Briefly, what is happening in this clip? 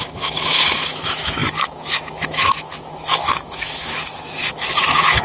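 Hands working a plastic seashell-shaped makeup case over a bowl of slime: scratchy scraping and crunching, with a few sharp plastic clicks.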